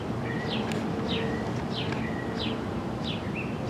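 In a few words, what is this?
bird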